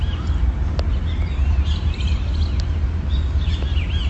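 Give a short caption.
Birds chirping repeatedly in short arched calls over a steady low rumble.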